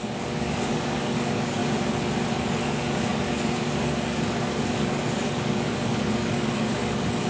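Steady mechanical hum of a running machine: a constant low drone with several even, unchanging tones above it, with no knocks or clicks.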